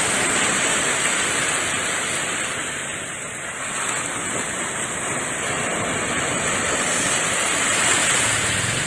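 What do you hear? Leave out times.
Ocean surf breaking and washing up a beach.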